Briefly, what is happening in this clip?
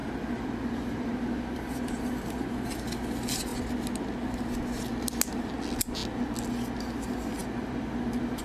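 Hard plastic parts of a 52Toys BeastBox transforming figure clicking, ticking and scraping as it is folded and handled. The clicks are scattered and irregular, with a few sharper snaps, over a steady low hum.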